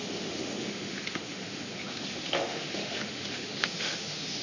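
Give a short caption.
Knife cutting through a bluefin tuna.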